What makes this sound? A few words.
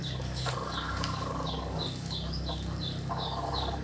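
chicks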